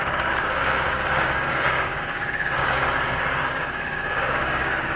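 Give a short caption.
Vertical milling machine running, its cutter milling the centre groove into a pinch lug clamped in the vise. A steady machine hum throughout.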